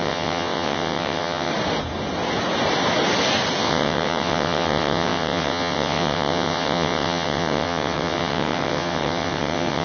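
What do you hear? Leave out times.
Ocean surf washing on the shore: a continuous rushing wash that swells a little louder now and then.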